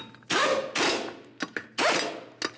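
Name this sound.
impact gun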